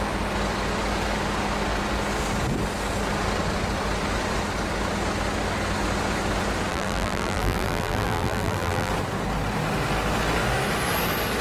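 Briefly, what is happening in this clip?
A convoy of fire-service vans and light trucks driving slowly past one after another on a snowy street: steady engine and tyre noise.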